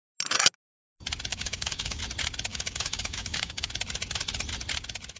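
A short click about half a second in, then a small motor running with a steady rattle for about four seconds, cutting off near the end.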